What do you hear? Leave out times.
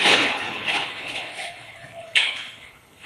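Aluminium sliding window sash being slid along its track: several rolling scrapes.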